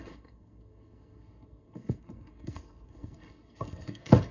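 Scattered light clicks and knocks of kitchen things being handled and set down on a counter, with one sharp, louder knock near the end.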